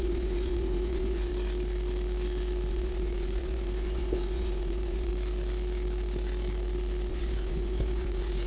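A woman's heartbeat, beating strongly, picked up by a microphone held close to the chest, under a steady low hum.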